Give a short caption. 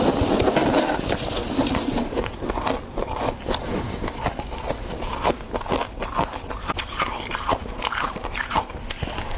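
Close-up crunching and crackling of powdery deep-freezer frost being bitten and chewed, a dense run of crisp crunches.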